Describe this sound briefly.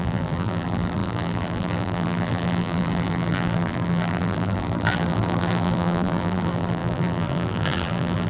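Steady outdoor traffic ambience: a continuous low engine and road hum.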